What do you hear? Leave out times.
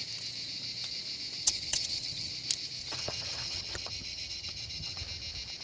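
Steady high-pitched buzzing chorus of forest insects, crickets or cicadas, with a few light clicks.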